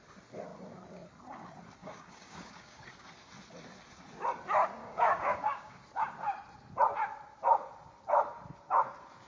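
A dog barking repeatedly, about two barks a second, starting about halfway through.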